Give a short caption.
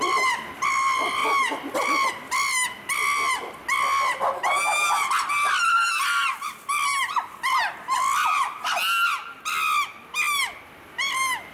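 A chimpanzee calling.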